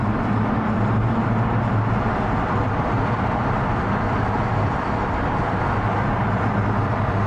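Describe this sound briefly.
Car engine and road noise: a steady low drone whose pitch drifts only slightly, as of a car travelling at an even speed.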